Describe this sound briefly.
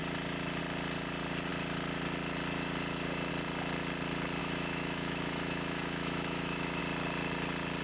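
Water pump's motor running steadily at a loud, constant drone.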